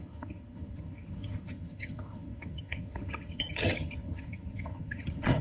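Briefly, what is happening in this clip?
A metal spoon clinks against a ceramic bowl of soft tofu pudding.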